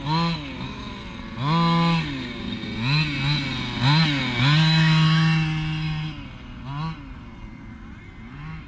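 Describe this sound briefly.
Two-stroke gasoline engine of a Losi DBXL 1/5-scale RC buggy revving up and down in repeated bursts as the buggy is driven.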